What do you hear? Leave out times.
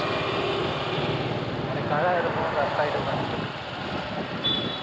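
Street traffic heard from a slow-moving motorcycle in city traffic: steady engine and road noise.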